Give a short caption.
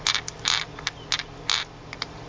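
Weights inside a Savage Gear Mud Minnow, a clear plastic walk-the-dog topwater lure, clicking as the lure is rocked side to side.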